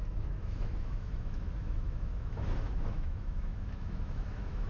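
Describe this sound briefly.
Refuse truck's diesel engine running steadily as it drives, heard from inside the cab with road noise.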